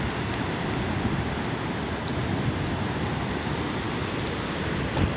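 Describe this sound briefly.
Steady rushing noise of wind buffeting the phone's microphone outdoors.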